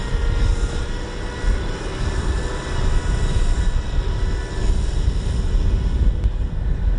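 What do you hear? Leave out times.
Kubota M6040SU tractor's four-cylinder diesel engine running steadily while the tractor sits bogged in deep mud, a low drone with a steady whine on top.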